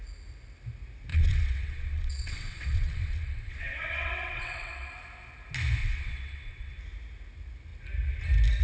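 Football tennis ball being kicked and bouncing on a wooden sports-hall floor, dull thumps echoing around the hall at irregular intervals. A short call from a voice comes about three and a half seconds in.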